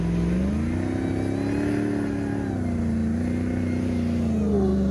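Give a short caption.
Jeep Wrangler's supercharged Hemi V8 revving hard under load as it pulls a stuck box truck through deep snow on a recovery strap.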